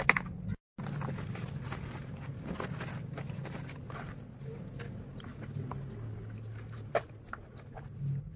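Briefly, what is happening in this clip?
Wet squishing and scraping of hands mixing patin catfish pieces through spice paste in a plastic bowl, with scattered sharp clicks and knocks against the bowl. A low hum runs underneath.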